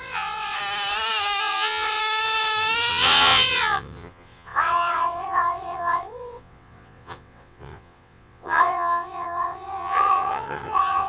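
Domestic cat yowling in long, drawn-out, wavering meows that sound like a human talking. There are three calls: one of about four seconds at the start, a shorter one about five seconds in, and a long one from about nine seconds until near the end.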